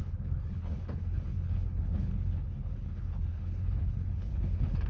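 1954 Chevrolet rolling slowly down a steep gravel driveway while its brakes are tested, heard from inside the cabin: a steady low rumble of the car, with a few faint clicks.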